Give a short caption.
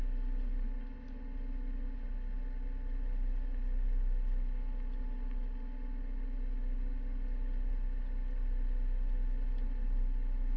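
A sailboat's inboard auxiliary engine running steadily under way, a constant drone over a heavy low rumble.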